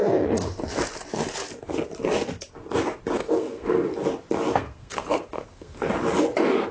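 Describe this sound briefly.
Long fingernails tapping and scratching on a fabric makeup bag, in rapid, uneven strokes with a few brief pauses.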